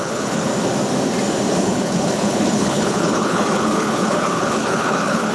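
Dörries SD 600/6500 vertical turning lathe with its 6.5 m faceplate table spinning fast on a speed test. The table drive gives a steady, loud mechanical running noise.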